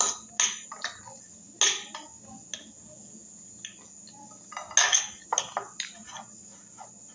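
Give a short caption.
Metal fork clinking and scraping against a glass bowl in short, irregular clicks while someone eats, over a steady high-pitched drone.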